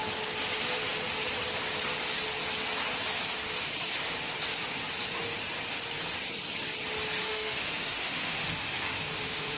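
Heavy rain and hail falling on grass and pavement: a dense, steady hiss. A faint steady tone fades in and out behind it.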